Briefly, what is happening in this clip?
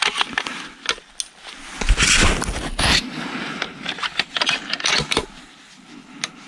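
Metallic and plastic clicks of a Tikka T3 bolt-action rifle being loaded by gloved hands: the cartridge-filled magazine handled and snapped in and the action worked.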